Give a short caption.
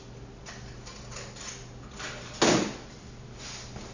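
Metal tools clattering in a lathe workshop.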